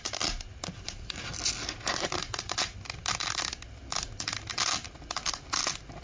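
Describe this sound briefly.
Velcro hook-and-loop fastener being peeled apart slowly: a close, crisp crackle of many small ticks in quick runs, with short pauses between runs.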